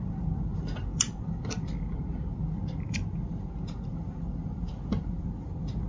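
A handful of sharp clicks and taps from crochet tools and the crocheted piece being handled on a wooden tabletop, the loudest a little over half a second in, over a low steady background hum.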